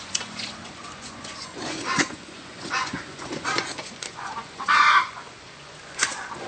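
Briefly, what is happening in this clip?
Chickens clucking over and over.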